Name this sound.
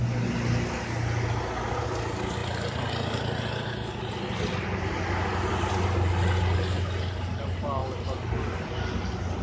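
military truck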